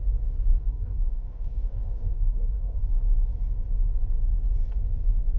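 Ford EcoSport on the move: a steady low rumble of engine and road noise.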